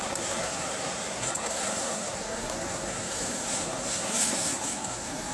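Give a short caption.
Car idling, heard from inside the cabin: a steady low hum with a few faint clicks.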